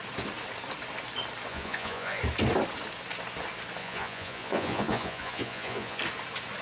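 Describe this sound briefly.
Breaded fish deep-frying in a pot of hot oil, a steady sizzle with many small crackles.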